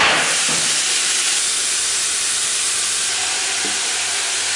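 Four-post vehicle lift being lowered: its release valve is opened, giving a loud, steady hiss that starts sharply just after the lever is worked and keeps going.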